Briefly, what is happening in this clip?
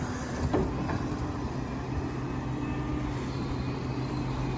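Liebherr R 976 hydraulic crawler excavator working: its diesel engine drones steadily under a faint wavering whine.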